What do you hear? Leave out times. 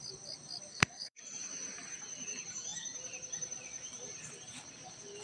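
Steady high-pitched insect trilling with scattered short bird chirps.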